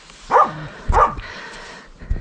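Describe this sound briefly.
Hunting dog barking in short spaced barks, about five in all, some in quick pairs, over the crunch of footsteps through dry leaf litter.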